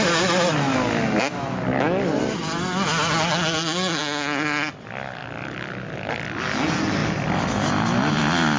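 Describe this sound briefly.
Honda CR250 two-stroke motocross bike engine revving hard, its pitch climbing and falling again and again as the rider works the throttle and gears.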